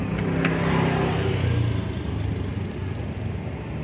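A vehicle engine running in the background, swelling about a second in and then easing off, with a sharp click just before the swell.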